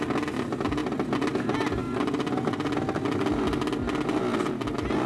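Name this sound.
motorcycle engine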